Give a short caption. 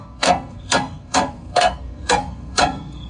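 Metal hand tool working on a truck's upper control arm ball joint.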